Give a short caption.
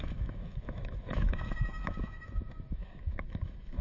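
Downhill mountain bike ridden fast over a rocky, loose-gravel trail: tyres crunching over stones under a steady low rumble, with frequent sharp knocks and rattles from the bike as it hits bumps.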